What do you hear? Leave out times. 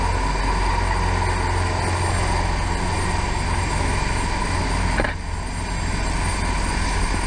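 Airbus Helicopters H225M twin-turboshaft helicopters running on a ship's flight deck, a steady loud turbine and rotor noise with a deep rumble, as one of them lifts off into a hover.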